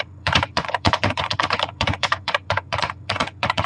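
Typing on a computer keyboard: a quick, irregular run of key clicks with a couple of short pauses.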